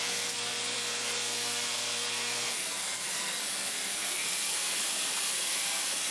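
Centerless grinder cell running: a steady hiss of coolant spray and machine noise, with a steady machine hum that stops about two seconds in.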